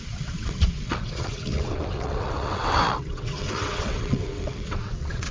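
Wind on the microphone and water against the hull of a fishing boat on open sea, with a single knock about half a second in.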